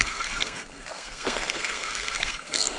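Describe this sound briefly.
Spinning reel being cranked to bring in line, a rough whirring crackle, with several dull knocks from handling the rod.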